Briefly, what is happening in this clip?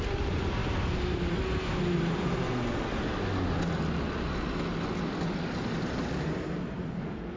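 125cc two-stroke KZ shifter kart engine (TM Racing KZ-R1) heard onboard at racing speed, its revs climbing and falling again and again through the corners.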